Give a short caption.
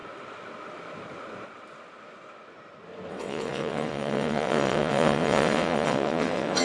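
A San Francisco cable car running on its street track.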